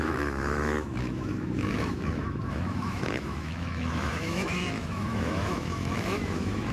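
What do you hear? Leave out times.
Motocross dirt bike engines revving hard as bikes race past, the pitch climbing and dropping again and again with the throttle.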